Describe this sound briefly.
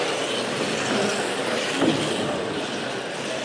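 A pack of radio-controlled mini racing cars running on an indoor carpet track: a steady whir of motors and tyres.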